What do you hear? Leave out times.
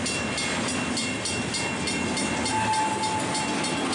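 Union Pacific double-stack intermodal freight train rolling past close by: a steady loud rumble and rattle of wheels on rail, with a thin, faint, steady high squeal over it.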